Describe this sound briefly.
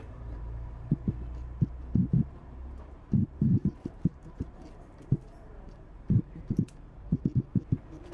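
Irregular soft knocks and thumps from hands working small leather pieces at a workbench.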